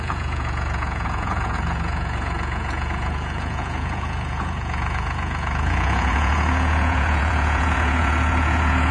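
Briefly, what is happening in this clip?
Tractor diesel engine running with a steady low hum.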